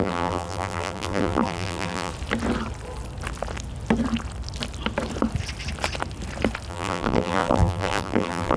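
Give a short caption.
Wooden spatulas stirring thick jjajang tteokbokki on a cast-iron cauldron-lid griddle, with irregular sharp knocks and scrapes of wood on iron over the sauce simmering.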